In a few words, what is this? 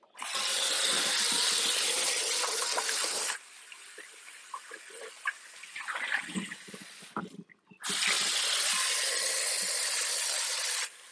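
faucet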